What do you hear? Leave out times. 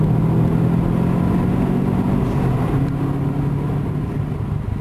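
Car engine heard from inside the cabin, accelerating hard through the gears: its pitch climbs repeatedly.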